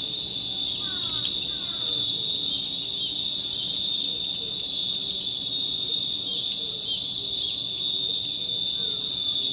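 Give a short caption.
Many Japanese glass wind bells (furin) tinkling in the breeze over the steady, loud shrilling of summer cicadas.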